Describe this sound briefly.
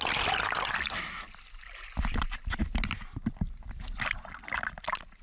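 Water gurgling and sloshing around an underwater camera, with bubbling surges and splashes as the diver moves through the water.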